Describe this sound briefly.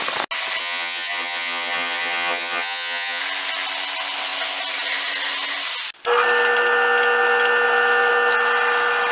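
A handheld power saw runs steadily as it cuts through a pine board.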